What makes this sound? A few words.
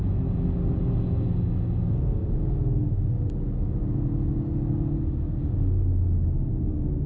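car engine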